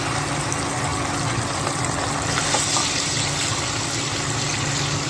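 Ginger-garlic paste frying in hot oil, a steady sizzle as it is stirred with a spatula, turning brighter and hissier about two and a half seconds in. A steady low hum runs underneath.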